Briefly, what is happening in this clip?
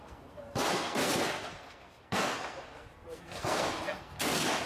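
Rifle gunfire on a shooting range's firing line.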